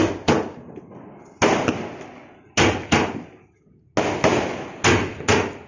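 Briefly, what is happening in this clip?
Consumer multi-shot sky shot firework cake firing shot after shot.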